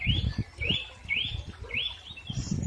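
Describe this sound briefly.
Wild birds singing in woodland: many short high chirps and trills.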